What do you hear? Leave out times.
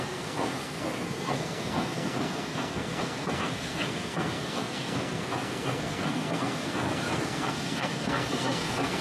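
Furness Railway A5-class 0-4-0 No.20 steam locomotive starting its train.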